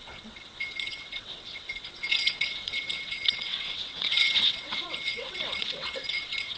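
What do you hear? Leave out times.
Akita dogs playing on ice.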